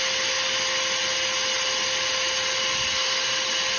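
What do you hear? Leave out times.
Small lathe running steadily at constant speed: an even motor whine with a strong hiss, with no change in speed throughout.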